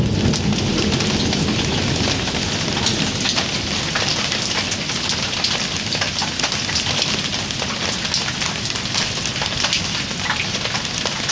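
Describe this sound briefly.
Steady rain falling.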